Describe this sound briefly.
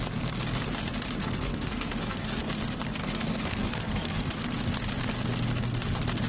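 Heavy rain hitting a vehicle, a dense patter of many small hits over a steady low engine and road hum.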